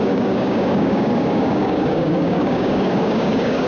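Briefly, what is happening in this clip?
Grand Prix racing motorcycles' engines revving as a pack on the starting grid, their pitches rising and falling over each other.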